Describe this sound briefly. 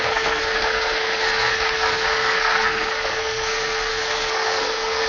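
Lego Technic double-acting vacuum engine running steadily, its flywheel and linkage turning, over the constant drone and hum of the vacuum cleaner that drives it.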